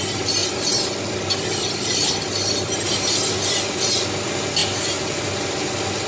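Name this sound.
frying food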